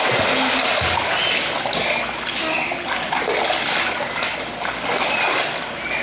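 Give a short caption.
Children splashing and moving about in a swimming pool.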